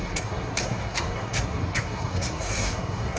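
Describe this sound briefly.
Close-up eating sounds: a man chewing with irregular wet smacks and sharp mouth clicks, a few of them louder, over a steady low hum.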